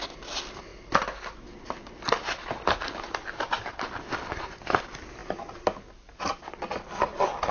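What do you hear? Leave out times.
A cardboard product box and its insert tray being handled and fitted back together, with irregular small clicks, taps and rustles.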